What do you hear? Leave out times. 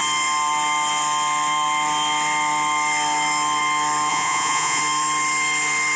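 Two-stroke handheld leaf blower running steadily, its engine and fan giving a loud, steady high-pitched whine over the rush of air as it blows diatomaceous earth powder across the garden.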